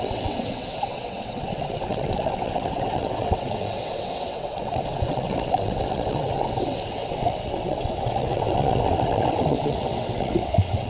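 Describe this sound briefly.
Scuba diving underwater, heard through a camera's waterproof housing: a muffled, steady low rush of water.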